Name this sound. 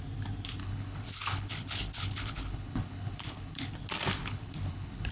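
frying pan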